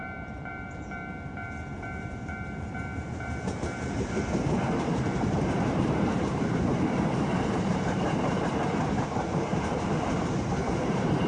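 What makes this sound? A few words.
train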